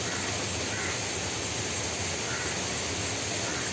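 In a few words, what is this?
bird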